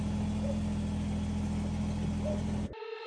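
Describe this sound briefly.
Compact tractor engine running.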